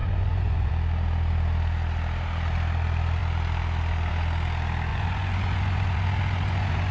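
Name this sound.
tractor engine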